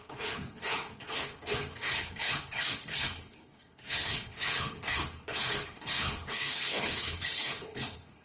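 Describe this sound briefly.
Handsaw cutting through a gypsum plaster cornice strip.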